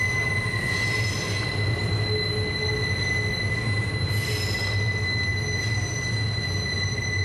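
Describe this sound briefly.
Steel wheels of a slow double-stack intermodal container train squealing against the rail on a tight curve: several steady high-pitched squeals that come and go over the constant low rumble of the cars rolling by.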